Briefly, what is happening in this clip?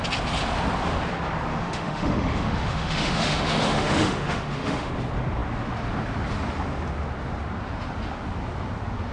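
Street traffic: cars driving past one after another.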